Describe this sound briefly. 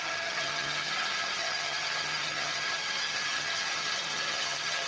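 Table saw running steadily at speed while a board is crosscut on a homemade crosscut sled.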